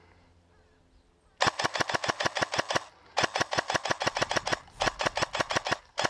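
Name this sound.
airsoft gun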